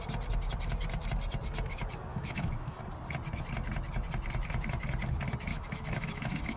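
Cutting cord being pulled through the urethane bead of a quarter glass by a hand-held winder tool: a continuous rasping with rapid, irregular clicks.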